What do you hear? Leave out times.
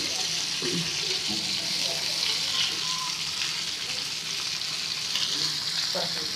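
Masala-coated fish steaks shallow-frying in oil on a dosa griddle, a steady sizzle. A metal spatula scrapes and turns the pieces now and then, with a few sharp clicks.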